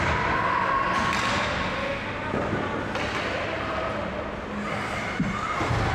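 Ice hockey play echoing in an indoor rink: skates scraping on the ice, a few sharp knocks of sticks and puck, and players' voices calling out.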